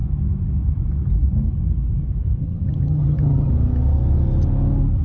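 BMW E92 M3's 4.0-litre V8 pulling hard in fifth gear, heard from inside the cabin over a heavy low road rumble. Its note climbs steadily from about three seconds in as the revs rise.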